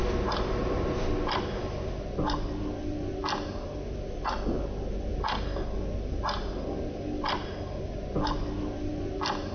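Steady clock-like ticking, one sharp tick about every second, over a faint low hum.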